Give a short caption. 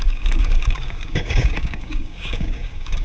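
Mountain bike descending a rough gravel trail: tyres rolling and crunching over loose stones, with frequent knocks and rattles from the bike over bumps. Wind rumbles steadily on the action camera's microphone.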